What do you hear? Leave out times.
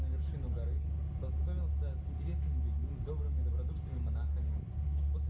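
Loud, steady low drone of a passenger boat's engines heard inside its cabin, with a faint steady whine above it and a man's voice talking over it throughout.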